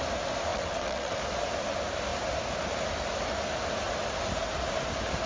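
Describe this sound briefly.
Loud, steady rush of wind and engine noise inside a transport aircraft's open cargo hold in flight, with a constant droning note under the roar.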